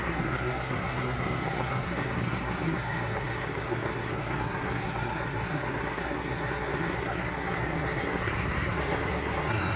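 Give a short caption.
Long-tail boat engine running steadily at cruising speed, heard from aboard the boat.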